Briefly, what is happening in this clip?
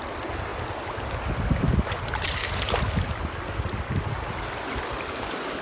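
Shallow river running over stones, a steady rush of water. A dozen or so sharp clicks are scattered through it.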